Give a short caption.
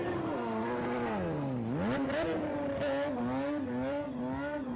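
Sport motorcycle engine revving as the rider works the throttle.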